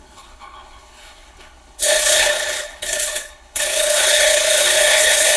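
Abrasive cut-off wheel on a Baldor No. 114 buffer motor grinding the edge of a steel knife blank to profile it, throwing sparks. After a quieter start there is a short burst of grinding about two seconds in, then steady grinding with a steady hum from about four seconds in.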